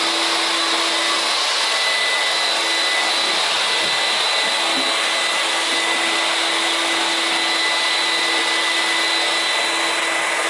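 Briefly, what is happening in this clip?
Steady, loud whirring hiss of a small electric motor blowing air, with a high whine over it.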